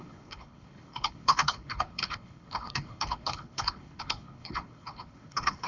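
Computer keyboard typing: a faint, irregular run of key clicks starting about a second in, several keystrokes a second with short pauses.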